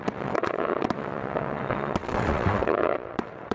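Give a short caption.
Aerial fireworks display: a continuous dense crackle of many small sharp pops.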